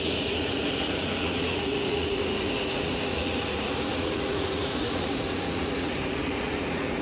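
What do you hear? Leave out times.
Martin T60C sliding table saw running free after a cut, a steady hum with a hiss of spinning blade.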